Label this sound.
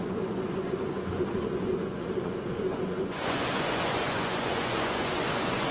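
waterfall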